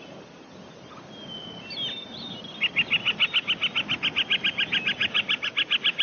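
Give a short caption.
Birds calling and chirping over a light outdoor background.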